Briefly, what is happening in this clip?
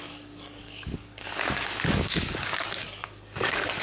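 Cardboard packaging being handled and opened.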